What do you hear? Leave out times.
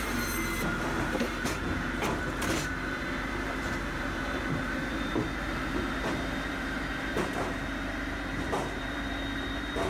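Posch SpaltFix S-375 firewood processor running, a steady machine drone with frequent knocks and clatter of wood.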